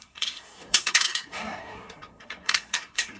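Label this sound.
metal parts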